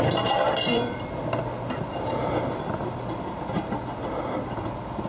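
A few light clicks and a rub in the first second, the handling of a recoil spring in a PVC tube being pressed on a dial scale, then faint room hum with a few weak ticks.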